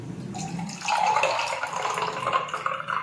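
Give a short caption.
Thick blended peach juice poured from a glass blender jar into a stemmed glass over ice cubes.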